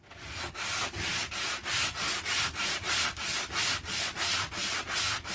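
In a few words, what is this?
sandpaper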